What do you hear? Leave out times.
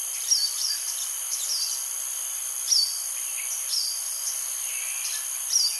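Insects ringing steadily at a high pitch.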